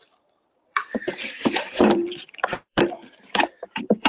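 Handling noise starting about half a second in: a run of knocks and clicks, with a short scrape, as satellite-antenna boom-arm parts are set into and handled inside a foam-lined plastic hard case.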